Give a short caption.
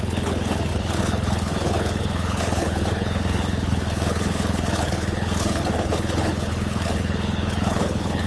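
Walk-behind power tiller engine running steadily under load while its attached rotary cutter blade chops through standing corn stalks, a crunching noise over the engine.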